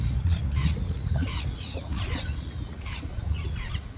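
Birds chirping: quick, short, high chirps repeating every half second or so, over a steady low rumble.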